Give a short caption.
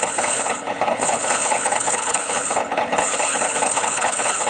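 Valve refacing machine running, its grinding stone facing a small-engine flathead valve under oil.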